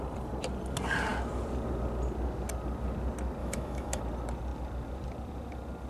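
Scattered sharp metal clicks, about seven of them, as a screwdriver and small parts are handled on a Singer 306 sewing machine's hook area. A short rustle comes about half a second in.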